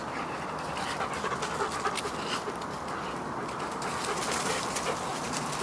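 A Dalmatian and a white shepherd dog playing rough on grass and leaf litter: scuffling paws, rustles and short clicks, with a few brief animal calls over steady outdoor background noise.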